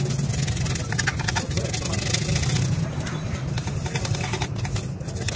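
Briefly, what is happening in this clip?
A toothbrush scrubbing metal wax around the inside of a chrome exhaust tip: an irregular scratchy rubbing of bristles on metal, full of small clicks, over a steady low hum.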